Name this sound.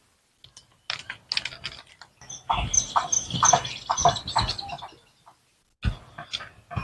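chewing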